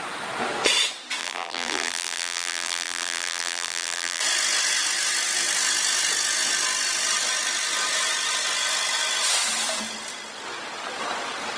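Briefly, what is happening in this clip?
Coffee-bean linear weigher filling machine with air flushing running through its cycle.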